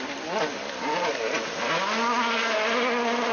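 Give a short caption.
World Rally Cars with 1.6-litre turbocharged four-cylinder engines at full attack, passing one after another on gravel. The engine pitch climbs and drops sharply again and again through gear changes and lifts, over the hiss and spray of gravel from the tyres.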